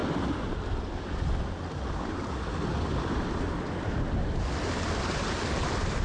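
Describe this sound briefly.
Sea surf breaking and washing against the rocks, with wind buffeting the microphone.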